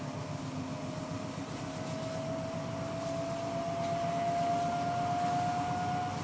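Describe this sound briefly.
Electric traction motors of a Copenhagen S-train whining as the train accelerates out of a station: several tones rise steadily in pitch over the rumble of wheels on rail. A few sharp clicks come through.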